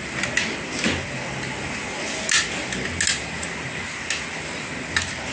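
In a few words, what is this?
staple gun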